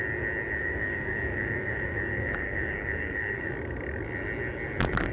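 Wind and road rumble on a bike-mounted action camera while riding a road bike, with a steady high whine underneath. A few sharp knocks come about five seconds in, like the bike jolting over a bump.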